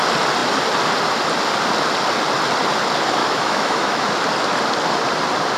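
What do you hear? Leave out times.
Shallow river water rushing over rocks, a loud steady rush. In the last moment a pitched tone comes in, shifting in pitch.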